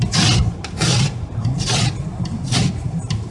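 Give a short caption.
Plastic ice scraper scraping frost off a car windshield, heard from inside the car through the glass.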